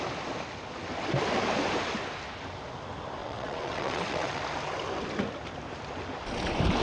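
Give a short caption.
Small waves breaking and washing up a shell-and-gravel beach.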